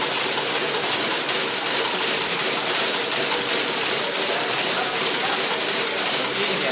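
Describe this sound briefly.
Three-axis toilet brush tufting machine running.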